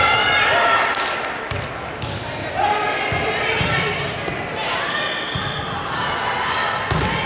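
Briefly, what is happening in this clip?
Volleyball rally in a large, echoing gym.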